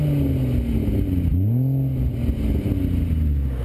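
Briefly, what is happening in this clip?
Ford Fusion Sport's 3.5L Cyclone V6 through Magnaflow mufflers with the resonator deleted, revved in park.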